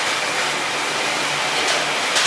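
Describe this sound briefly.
Empty wagons of a freight engineering train rolling through on steel wheels, with a steady rumble of wheels on rail. A few brief, louder metallic screeches stand out.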